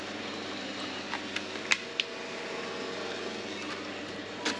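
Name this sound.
steam wand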